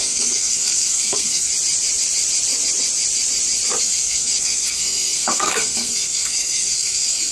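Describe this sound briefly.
Steady, continuous chorus of crickets chirping, high-pitched, with a few short sharp knocks and clicks from food preparation.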